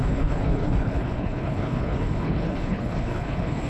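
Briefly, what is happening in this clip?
Residential street ambience: a steady low rumble of engines and traffic.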